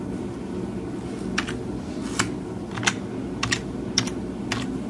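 Computer keyboard keys tapped one at a time while a short name is typed: about nine separate clicks, unevenly spaced, over a faint steady hum.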